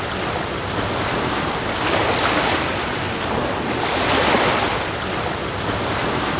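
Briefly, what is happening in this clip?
Wind rushing over the microphone of a moving motorcycle.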